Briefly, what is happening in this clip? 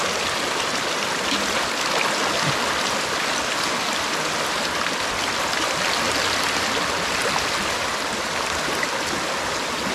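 A fast, shallow river rushing steadily over stones, with a few faint clicks.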